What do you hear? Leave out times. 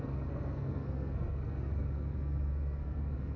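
Triumph Sprint GT's three-cylinder engine accelerating through the gears.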